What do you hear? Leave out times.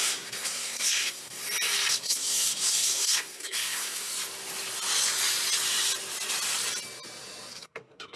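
Small vacuum running, its nozzle worked over the coffee grinder's outer burr and burr housing to suck out loose grounds. A steady motor hum sits under a suction hiss that rises and falls as the nozzle meets and leaves the metal.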